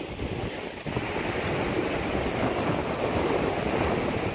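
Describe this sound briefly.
Ocean surf washing on the beach, with wind buffeting the microphone.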